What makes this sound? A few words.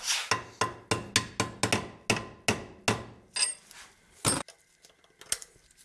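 hammer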